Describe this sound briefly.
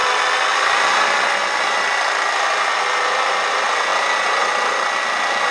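Reciprocating saw cutting through a metal pipe.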